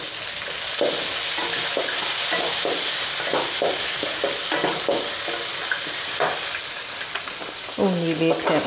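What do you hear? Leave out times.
Vegetables stir-frying in a hot stainless steel pot, a steady sizzle that swells as fresh carrot and cabbage go in, with quick clicks and taps of metal tongs against the pot as they are stirred.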